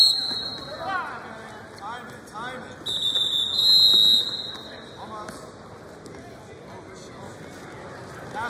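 Referee's whistle on a wrestling mat: a short, loud blast right at the start that restarts the bout from the neutral position, then a longer steady blast about three seconds in.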